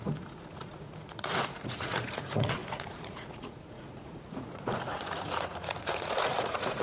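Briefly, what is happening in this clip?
Plastic bags crinkling and rustling as a packaged oil-sampling kit is unwrapped by hand, with bursts of crackle, some tearing, and a few short knocks.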